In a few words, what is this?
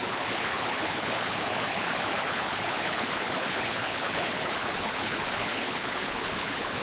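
stream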